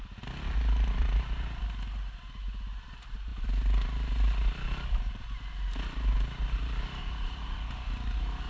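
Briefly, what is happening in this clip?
Single-cylinder four-stroke enduro dirt bike (450-class) heard from on board, its engine running and revving up and down with the throttle as it rides over rough trail.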